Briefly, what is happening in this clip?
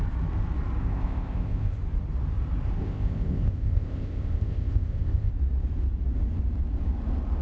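Freight train of boxcars and covered hoppers rolling past, a steady low rumble.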